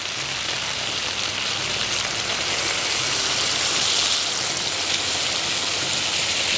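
Broth being poured into a hot frying pan of seared beef chunks and onions, hissing and sizzling steadily as it hits the hot pan. The hiss swells a little around four seconds in.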